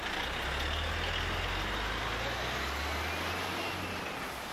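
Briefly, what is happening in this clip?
Heavy truck with a container trailer driving slowly past at close range.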